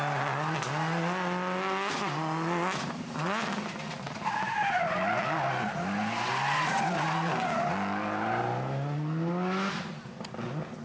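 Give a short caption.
Subaru WRX rally car's turbocharged flat-four engine revving hard, its pitch climbing again and again in short bursts of acceleration. The tyres squeal as the car slides sideways on tarmac.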